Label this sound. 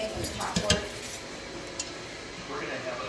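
pot and utensil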